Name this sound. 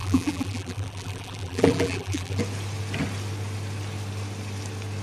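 frying pan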